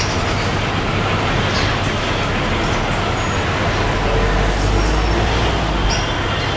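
Steady road traffic noise from passing vehicles, with a deeper rumble swelling past around the middle.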